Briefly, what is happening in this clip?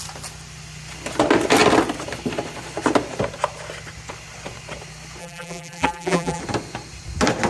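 Scattered knocks, clicks and thunks of hands working on the plastic air cleaner housing and engine-bay parts of a Suzuki Alto, over a steady low hum.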